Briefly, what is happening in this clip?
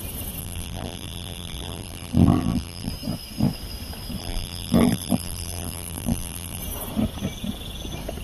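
Short grunts and snuffles from foraging wild boar come at irregular intervals.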